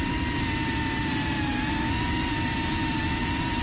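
GEPRC CineLog 35 cinewhoop's electric motors and ducted propellers whining steadily in flight, heard from the drone's onboard GoPro. The pitch sags slightly about two seconds in, then comes back up as the throttle changes.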